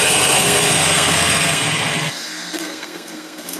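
Pua batter of maida and semolina deep-frying in hot oil in a kadhai. A loud hissing sizzle as the ladleful goes into the oil drops suddenly to a quieter sizzle about two seconds in, with a couple of light clicks.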